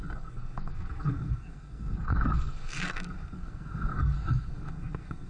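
Small boat rocking on choppy open water: wind on the microphone and waves splashing against the hull, with two louder splashes about two and two and a half seconds in.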